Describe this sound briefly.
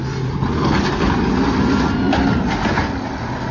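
Natural-gas automated side-loader garbage truck running.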